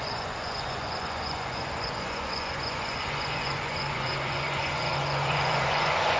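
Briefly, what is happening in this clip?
Crickets and other insects chirping steadily in a high, evenly pulsing trill.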